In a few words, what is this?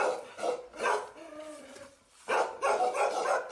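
dog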